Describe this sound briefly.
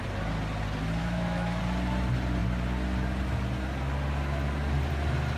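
Vehicle engine running under load as it drives over a rough dirt track, with tyre and road noise.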